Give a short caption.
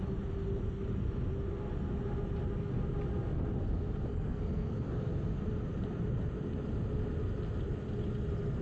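Wind on the microphone and tyre noise from a bicycle rolling along a paved trail.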